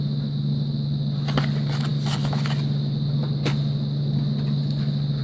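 A steady low hum with a faint high whine underneath a few soft clicks and rustles from hands handling lighter blister packs, plastic on card.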